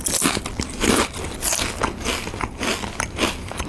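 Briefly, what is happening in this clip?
A person chewing crunchy food close to the microphone: irregular crisp crunches.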